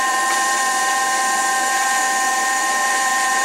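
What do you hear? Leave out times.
Denford Orac CNC lathe with its spindle running at about 770 rpm while a 29/64-inch twist drill bores into an EN16T steel cylinder blank. It makes a steady whine of several fixed pitches over a hiss.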